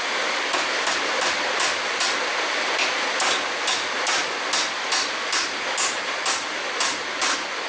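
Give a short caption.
Hammer blows on wooden wall cladding boards, nailing them up.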